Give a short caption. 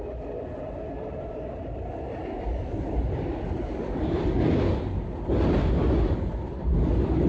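Washington Metro train running between stations, heard from inside the car.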